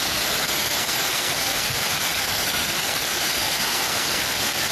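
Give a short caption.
Creek water running and splashing over small cascades between flat rock ledges: a steady, even rushing hiss.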